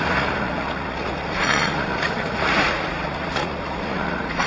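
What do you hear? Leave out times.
Water splashing along the hulls of a small trimaran sailing through choppy waves, with wind buffeting the microphone.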